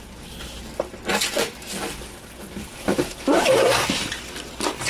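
Hands pulling and tearing at a taped cardboard shipping box: a few short crinkles and taps, and one louder tearing scrape about three and a half seconds in.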